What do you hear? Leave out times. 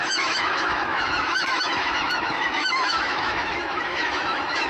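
A large flock of greater white-fronted geese calling overhead in flight: a continuous chorus of many overlapping high honks and yelps, with a few louder calls standing out.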